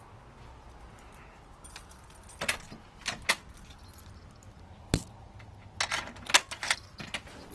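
Keys jangling and a series of sharp metallic clicks and rattles as a storm door's lever handle and latch are worked and the door is pulled open, busiest about two-thirds of the way through.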